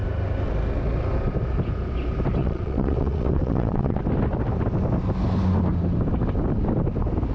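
Steady wind rush buffeting the microphone of a moving motorcycle, mixed with the bike's running noise.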